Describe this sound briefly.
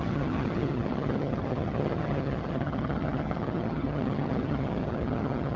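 Helicopter hovering low over the sea, a steady dense rotor and engine noise.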